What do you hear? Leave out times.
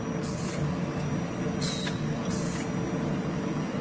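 A multi-station roll printing press running: a steady mechanical hum and rumble of its turning cylinders.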